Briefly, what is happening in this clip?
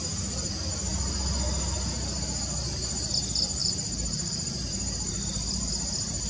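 Insects chirping in a steady, high-pitched chorus.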